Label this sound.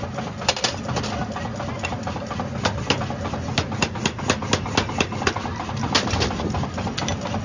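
power hammer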